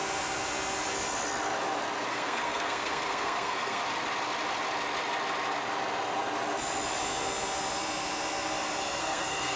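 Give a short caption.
Angle grinder running continuously against steel, grinding the broken disc-harrow part.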